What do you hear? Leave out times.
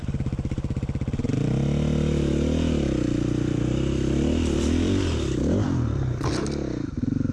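Four-stroke single-cylinder enduro motorcycle being ridden, its engine revving up and dropping back again and again as the throttle is worked, with a few sharp knocks.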